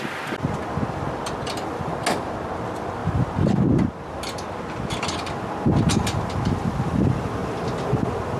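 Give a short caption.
Scattered light clicks and taps of small metal hardware being handled at a car's front grille, over a steady background hum.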